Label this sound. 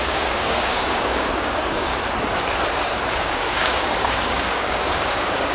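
water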